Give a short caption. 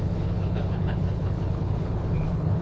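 Twin inboard diesel engines of a Sunseeker 76 motor yacht running at idle, a steady low drone.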